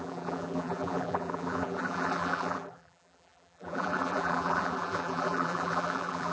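Countertop blender running in two bursts of about three seconds each with a short stop between, pulsed to purée chopped guava and tomato with a little water.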